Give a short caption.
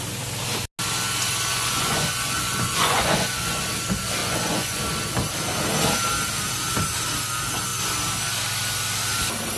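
Carpet extraction wand dragged across wet carpet in repeated strokes, over the steady hum and suction hiss of the extraction machine. A thin whine comes and goes during the passes.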